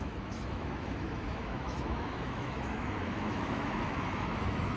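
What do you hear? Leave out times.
City road traffic: a steady rush of cars passing on the street.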